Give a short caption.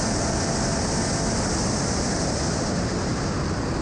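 Onboard sound of a Spec Racer Ford Gen 3 at speed: heavy wind rush over the microphone with the four-cylinder engine note underneath.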